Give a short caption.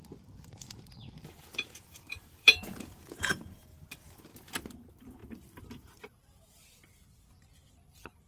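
Horn being worked by hand and machine. It opens with a paper sack rustling.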